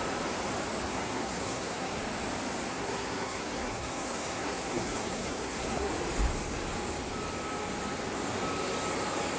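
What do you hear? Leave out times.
Jet airliner noise on an airport apron.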